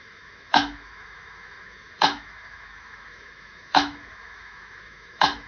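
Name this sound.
metronome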